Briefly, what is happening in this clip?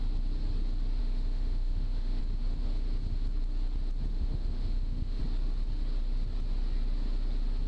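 A ferry's engine running steadily underway, a constant low drone with a steady hum over it, and wind buffeting the microphone.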